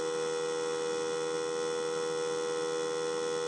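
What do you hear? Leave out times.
Air compressor running steadily, a constant hum made of several steady tones, blowing air through a hose into a wood fire forge.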